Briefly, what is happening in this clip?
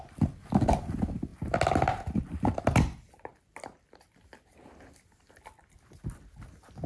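A dog chewing a lamb bone.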